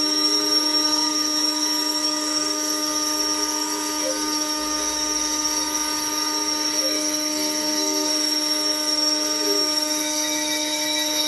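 CNC router spindle running steadily with a high whine while a 0.5 mm conical bit engraves shallow lines into birch plywood. Fainter tones underneath shift up and down in pitch as the machine moves the bit.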